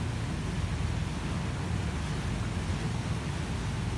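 Steady rushing rumble of a passenger ferry under way, heard from its open stern over the churning wake, with wind buffeting the microphone.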